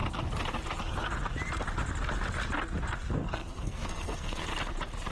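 Downhill mountain bike clattering over a rough, rooty track: rapid irregular knocks and rattles over a steady low rumble.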